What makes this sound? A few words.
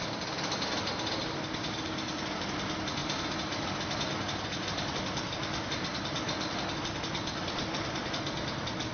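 motorcycle engine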